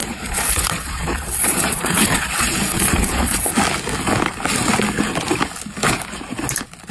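Thick fluffy slime being stirred and pulled apart in a bowl: a dense, irregular run of small sticky clicks and crackles, with one sharp pop near the end before the sound stops abruptly.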